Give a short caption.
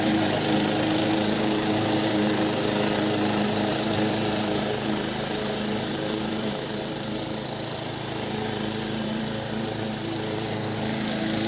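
Honda HR194 walk-behind mower engine running steadily while cutting grass, its carburetor freshly repaired so it stays running off choke.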